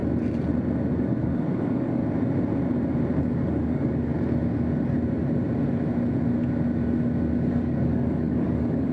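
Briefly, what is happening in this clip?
Cabin noise of a Boeing 737 in flight, heard from a window seat over the wing: a steady jet-engine and airflow drone with a constant low hum, unchanging throughout.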